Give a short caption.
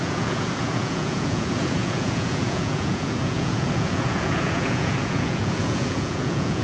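Steady rushing noise of the sea and wind, swelling gently now and then, with no engine or voices standing out.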